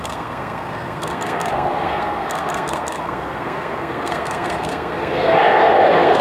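Aircraft engines running, a steady noisy drone that grows louder about five seconds in, with a few short runs of faint rapid clicks.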